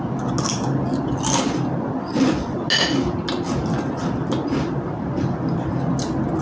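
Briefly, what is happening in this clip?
Light clicks of wooden chopsticks against a ceramic plate and against each other while picking up noodles. About five scattered clicks.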